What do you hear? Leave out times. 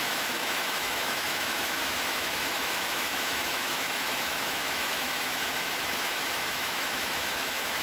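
Steady, even rushing hiss with no distinct knocks or breaks, and a faint high whine underneath.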